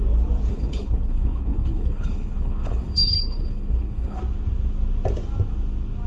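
A few light clicks and taps of small phone parts and tools being handled, over a steady low hum. A short high chirp sounds once about three seconds in.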